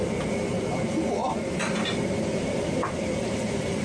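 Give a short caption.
Stir-frying in a wok: a steady sizzle with a metal spatula scraping and clanking against the pan, a few sharp clanks standing out.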